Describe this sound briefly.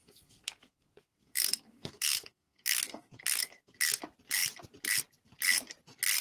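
Socket ratchet wrench ratcheting on a bolt of the motor's end bell as it is loosened.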